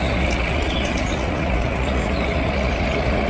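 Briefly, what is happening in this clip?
Steady outdoor ambience of a spring snowstorm: an even low rumble and hiss, with faint high chirps scattered through.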